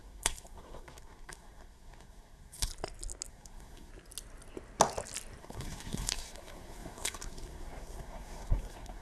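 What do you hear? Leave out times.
A person chewing big mouthfuls of rice and curry close to the microphone: steady chewing with many small irregular mouth clicks and a few sharper crunches.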